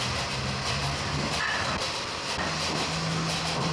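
Toy model train running on its track, a low steady hum.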